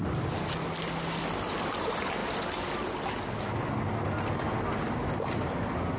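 Waterfront ambience: a steady low rumble with faint distant voices and a few small clicks.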